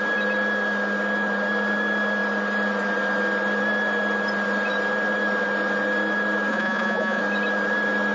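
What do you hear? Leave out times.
Tractor engine and drivetrain running steadily under way, heard from inside the closed cab: an even drone with a steady high whine on top.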